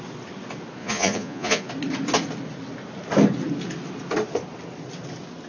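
A handful of short knocks and thumps at irregular intervals, the loudest about three and a half seconds in, over a faint steady background hum.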